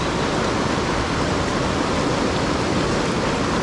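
River water rushing over shallow rocky riffles: a steady, even rush.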